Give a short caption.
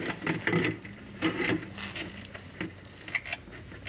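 Hands working the radiator drain plug of a 1996 Toyota Dyna, with scattered clicks and knocks.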